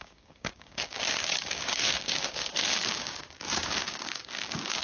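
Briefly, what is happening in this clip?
Clear plastic packaging crinkling as it is handled.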